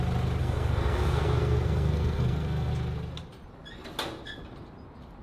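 A Mitsubishi pickup truck's engine idling steadily, then switched off about three seconds in. A single sharp car-door knock follows a moment later, with faint bird chirps.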